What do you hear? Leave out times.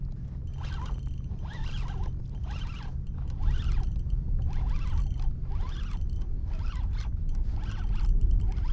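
Spinning reel being cranked steadily while reeling in a hooked fish on a bent rod.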